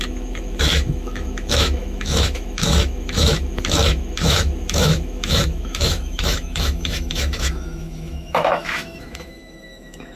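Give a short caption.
Hacksaw cutting a slot in the head of a small metal screw held in a vise.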